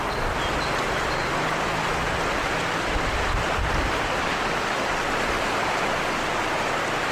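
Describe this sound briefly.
Steady rush of a fast, shallow river running over rocks.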